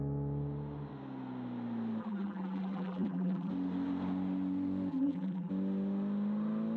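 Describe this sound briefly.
Ferrari F8 N-Largo's twin-turbo V8 through a Novitec exhaust, pulling hard with the revs climbing and dropping back several times.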